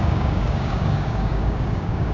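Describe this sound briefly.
Street traffic on a town main road: motorcycles and three-wheel auto-rickshaws passing over a steady engine rumble.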